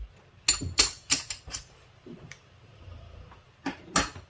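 A series of short, sharp clicks and taps: chips being set down on a craps table and a pair of dice tossed onto the felt layout. A quick run of about five clicks comes about a second in, and two more come near the end.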